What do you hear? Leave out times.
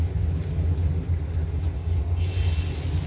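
A steady low rumble, with a faint sizzle of batter frying in oil in an appe (paniyaram) pan.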